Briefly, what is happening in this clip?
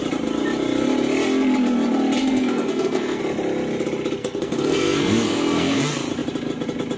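Motorcycle engine running while riding.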